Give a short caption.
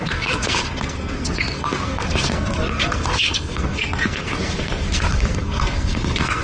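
Pickleball paddles striking the plastic ball, many short sharp pops, some from this rally and others from neighbouring courts, over steady background chatter of voices.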